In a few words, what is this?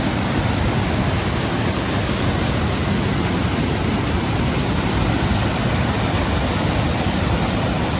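rushing noise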